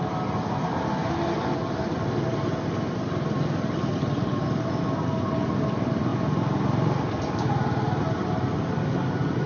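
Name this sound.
road traffic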